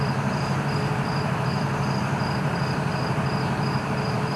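Cricket chirping in a steady, even rhythm of about three chirps a second, over a low steady hum.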